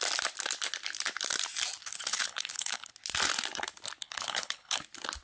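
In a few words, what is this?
card pack wrapper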